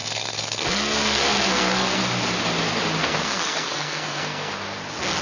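Top Fuel dragster's supercharged nitromethane V8 at full throttle, coming in suddenly and loudly about a second in; its note holds, then drops after a couple of seconds, with a short burst of noise near the end.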